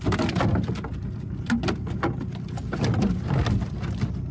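A handful of sharp knocks and cracks, spread irregularly, over a steady low rumble.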